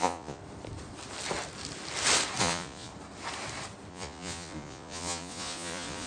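A folded saree being unfolded and spread out by hand: cloth rustling unevenly, with a sharp tap just after the start.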